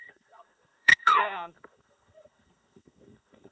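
A short shout, then a brief high whistle, then the sharp thud of a boot striking the rugby league ball about a second and a quarter in, followed at once by a shouted call falling in pitch. Soft scattered thumps of running players follow.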